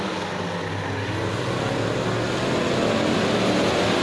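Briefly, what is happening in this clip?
A pack of crate-engine dirt modified race cars running laps on a dirt oval.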